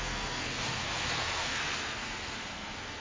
Street Scene - After The Rain - Moderate Traffic & Wet Road
Recorded with a - Zoom 4n pro - (during and) after the rain in the middle of the city.
cars, city, field-recording, rain, road, street, traffic